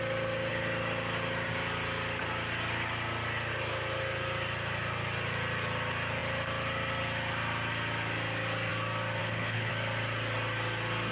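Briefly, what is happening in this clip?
A steady low engine-like hum of a running motor.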